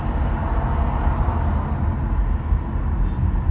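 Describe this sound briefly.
Steady road and engine rumble of a car driving in city traffic, strongest in the low bass.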